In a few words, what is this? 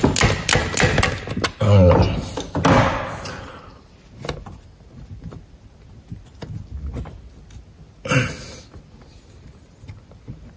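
ratchet wrench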